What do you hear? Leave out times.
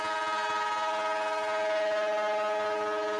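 Broad-gauge locomotive's air horn sounding one long, loud, steady blast, several tones held together as a chord.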